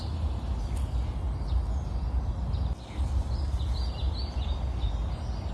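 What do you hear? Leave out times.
High chirps like small birds over a steady low rumble.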